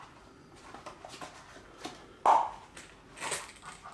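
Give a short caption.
Gloved hands handling a camera gimbal and its small parts: about five sharp clicks and knocks.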